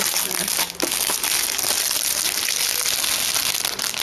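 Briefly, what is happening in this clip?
Packaging crinkling and rustling as it is handled during unboxing.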